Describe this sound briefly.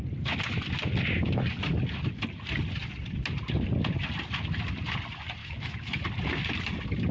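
Wind and water washing around a small wooden fishing boat.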